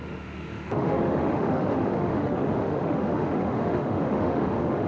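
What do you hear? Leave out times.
Motorcycle engine running steadily while riding, with wind on the microphone.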